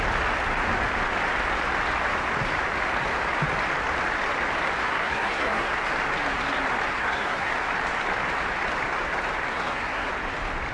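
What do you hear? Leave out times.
Audience applauding steadily.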